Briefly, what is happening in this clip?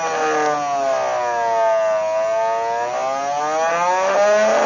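Small brushed DC can motor spinning unloaded under pulse-width-modulated drive, with a whine whose pitch follows its speed.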